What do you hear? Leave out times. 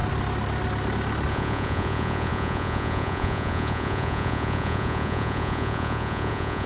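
Old tractor's engine running steadily under load as it pulls a crimper-roller through standing rye, heard from the driver's seat close to the exhaust stack. Occasional short knocks sound over the engine.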